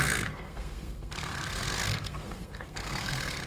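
Chain control of a Perfect Fit Vision roller blind being pulled to wind the blind: three separate pulls of the beaded chain running through the control mechanism, each under a second, the first the loudest.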